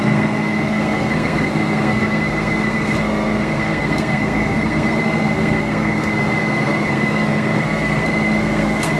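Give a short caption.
Steady cabin noise of a Boeing 747-400 in its climb after takeoff, heard inside the cabin: its Pratt & Whitney PW4056 turbofans at climb power give an even drone with a steady low hum and a steady high whine.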